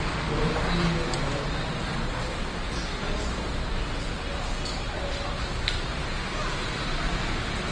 Ziyou Rd., North Dist., Taichung City - Walking on the road
Walking on the road, Traffic Sound